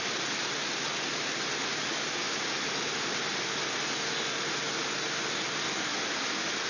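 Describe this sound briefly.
Multi-blade granite block cutter's stack of large segmented circular saw blades cutting through a granite block under coolant water spray. A loud, steady grinding hiss.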